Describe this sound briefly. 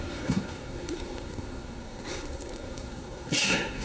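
Forceful exertion breaths and grunts from a lifter doing a heavy seated dumbbell shoulder press. A cluster of breaths, a grunt and a low thump come as the dumbbells are hoisted into position.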